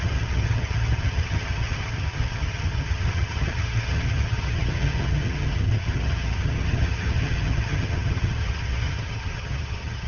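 Motorcycle riding at road speed: a steady low rumble of engine and wind buffeting the microphone, with wind rushing over it.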